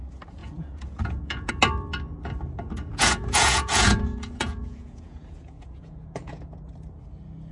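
Milwaukee cordless electric ratchet tightening a BMW brake caliper carrier bolt: the ratchet runs in two short bursts about three seconds in, between clicks and knocks of metal on metal.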